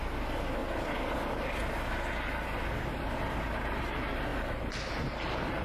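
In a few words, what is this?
ambient noise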